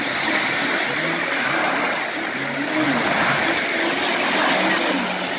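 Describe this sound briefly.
Small lake waves breaking and washing up a pebbly shore.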